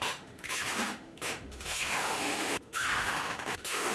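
Wide clear adhesive tape being pulled off its roll in several long rasping strips with short breaks between them.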